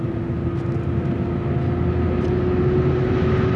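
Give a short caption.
Freight train led by five BNSF GE diesel-electric locomotives (an ET44C4, ES44C4s, an ES44DC and a Dash-9). The locomotives approach with a steady hum that grows louder.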